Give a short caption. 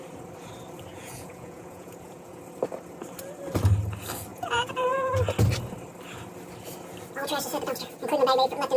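Clothes being handled and rummaged in a dresser drawer.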